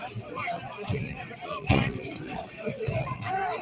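Spectators' voices chattering and calling out over one another, with one sharper, louder sound about two seconds in.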